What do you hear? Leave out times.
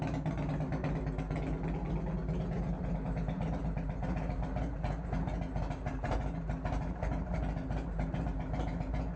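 Harley-Davidson Evolution 1340 cc air-cooled V-twin idling steadily.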